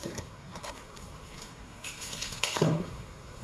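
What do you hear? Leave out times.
Bengal kitten playing with a feather wand toy: soft scuffs, rustles and clicks of paws, claws and teeth on the toy and the parquet floor.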